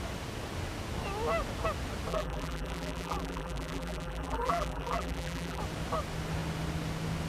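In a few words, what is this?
bird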